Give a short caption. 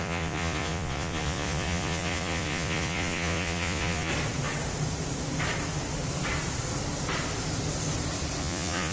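Thermoforming machine running.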